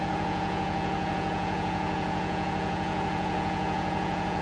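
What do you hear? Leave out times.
Diesel generator set running at a steady speed: a constant engine drone with several steady hum tones that never change.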